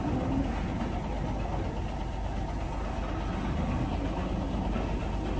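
Heavy diesel truck engine idling steadily, a low even rumble with no changes in speed.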